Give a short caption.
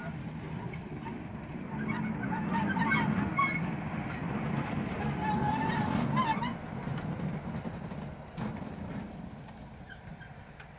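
Class 33 diesel locomotive's Sulzer eight-cylinder engine running as it passes close by.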